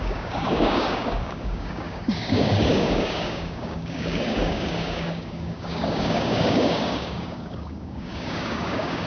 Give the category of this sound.
Soundscapes > Nature